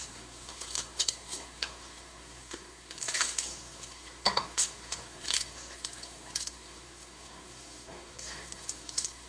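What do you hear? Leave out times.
Small knife cutting into the tough rind of a whole pomegranate on a wooden cutting board.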